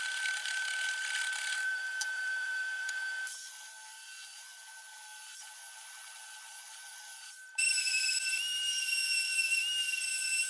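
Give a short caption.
Woodworking tool sounds in turn: a hand saw rasping through a pine and resin strip.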